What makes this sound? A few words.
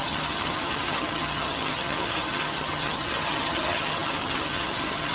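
sawmill saw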